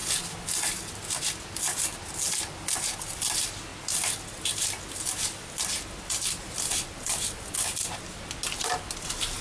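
Kitchen knife finely dicing scallion on a plastic cutting board: a steady run of quick chops, about two to three a second, that stops about eight and a half seconds in, leaving a few light taps.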